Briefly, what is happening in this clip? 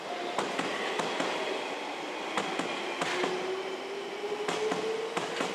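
Odakyu electric train running through the station throat over rail joints and points, its wheels clicking irregularly.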